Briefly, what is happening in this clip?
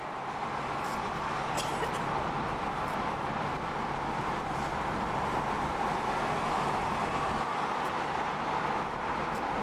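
Steady road noise of a car cruising at freeway speed, heard from inside the cabin: a constant rush of tyres, wind and engine with no break.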